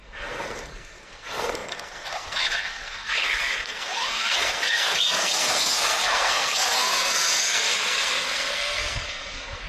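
Brushless RC cars, an Arrma Talion and a Traxxas Slash 4x4, driving fast on asphalt: electric motors whining and tyres squealing and hissing. The sound builds to its loudest in the middle, with gliding whines rising and falling, then fades as the cars move off.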